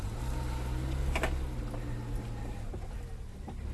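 Suzuki Jimny engine running steadily at low revs, with a single sharp knock about one and a half seconds in.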